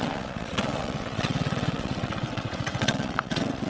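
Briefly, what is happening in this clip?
Small gas engine of a gas-swapped Power Wheels ride-on toy car running while it is driven, its pitch rising and falling with the throttle.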